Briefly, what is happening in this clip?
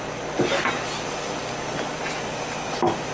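About ten light, sharp clicks and taps, irregularly spaced.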